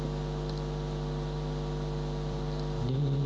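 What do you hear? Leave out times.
Steady electrical mains hum with its harmonics, picked up on the recording, with a few faint clicks of a computer mouse.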